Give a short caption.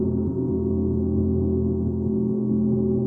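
Gong played as a sustained, steady drone of many overlapping low tones that blend into one continuous wash, with no distinct separate strikes.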